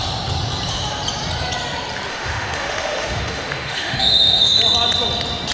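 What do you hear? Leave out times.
Basketball game sounds in a gym: a ball bouncing on the hardwood court and players' shouts echoing in the hall.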